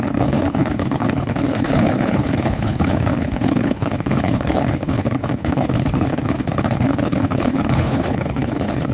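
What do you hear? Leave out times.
Senatore Fireworks daylight display firing a dense, continuous barrage of rapid bangs and crackling, with no let-up.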